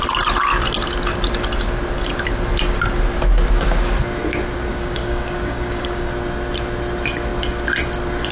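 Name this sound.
liquid pouring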